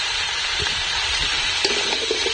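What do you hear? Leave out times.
Pumpkin chunks and vegetable stalks sizzling in hot oil in an iron kadai, stirred with a long metal spatula.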